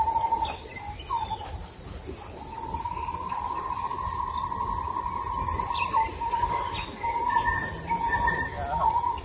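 Insects droning on one steady pitch, breaking into short pulses about halfway through, with brief bird chirps.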